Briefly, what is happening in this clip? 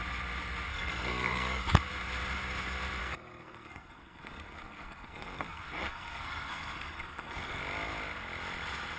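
Trials motorcycle engine heard from the rider's helmet camera.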